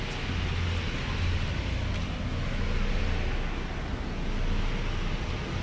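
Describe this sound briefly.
Steady low drone of a fast catamaran ferry's engines heard inside the passenger cabin, with an even hiss over it.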